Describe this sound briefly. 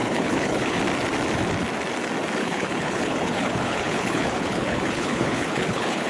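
Storm-driven surf: a steady rush of waves breaking.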